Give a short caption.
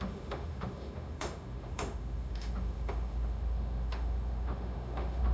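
Ratcheting tap wrench clicking as its handles are turned and swung back on a tap, a run of light, quick ticks with a few sharper clicks among them.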